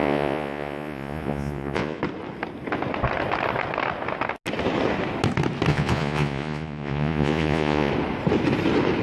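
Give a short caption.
Fireworks display: aerial shells bursting with repeated bangs and dense crackling over a continuous rumble.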